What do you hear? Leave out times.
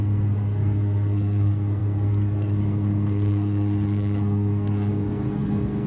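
Cabin drone of a turboprop airliner in flight: a loud, steady hum with a strong low propeller tone and its overtones over engine and airflow rumble.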